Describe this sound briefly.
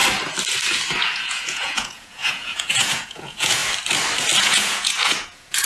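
A cardboard shipping box being opened: scissors cutting and scraping through packing tape and cardboard, making a long run of rasping and rustling.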